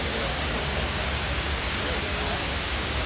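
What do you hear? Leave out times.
Steady rushing of a tall indoor waterfall, water falling in thin streams down a multi-storey wall, with faint voices of people in the background.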